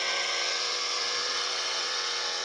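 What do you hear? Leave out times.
Handheld mini pressure washer running steadily, its electric pump whining and the nozzle hissing as it sprays liquid up into the trees.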